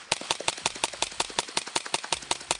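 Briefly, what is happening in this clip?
Suppressed AR-15 pistol in 300 Blackout.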